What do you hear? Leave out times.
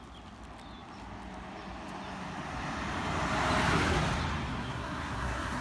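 A road vehicle passing.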